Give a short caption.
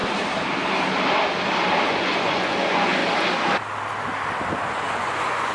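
Jet engines of an Airbus A320-family airliner at takeoff power during climb-out: a steady rush of noise with a whine that slowly falls in pitch.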